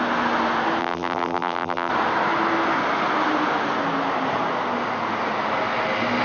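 City street traffic noise with the engine hum of an approaching city bus, growing a little louder near the end.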